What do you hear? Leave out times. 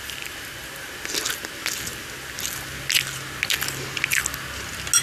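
Close-up eating of dim toast, bread coated in egg and fried: scattered bites and chewing.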